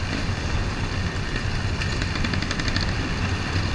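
Steady rumble of tyres and wind as an off-road bike rolls down a loose stony track, picked up by a camera mounted on the bike. A brief rapid rattle comes about halfway through.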